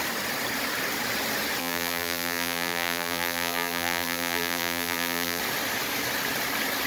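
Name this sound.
waterfall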